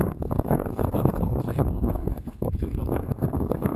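Wind buffeting a camera microphone: a loud, uneven low rumble that never settles.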